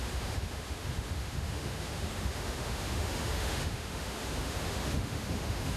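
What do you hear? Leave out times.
Water pouring from a large dam's spillway outlets.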